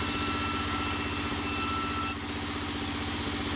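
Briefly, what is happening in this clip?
Sawmill band saw running with a steady low hum while its blade rips a teak plank lengthwise.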